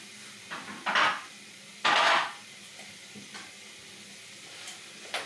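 Dishes and utensils being handled: two short, loud clattering scrapes about a second apart, with a few smaller knocks near the end.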